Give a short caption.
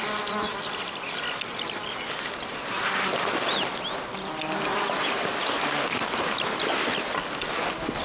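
Flies and other insects buzzing over a summer meadow.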